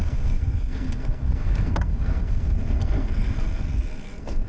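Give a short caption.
Mountain bike ridden fast over a dirt singletrack: a loud steady rumble of wind buffeting the camera microphone and tyres on the dirt.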